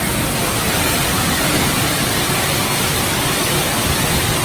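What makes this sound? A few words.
pressure washer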